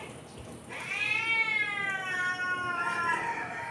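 A cat meowing: one long, drawn-out meow starting about a second in, rising and then slowly falling in pitch, just after the end of a shorter meow.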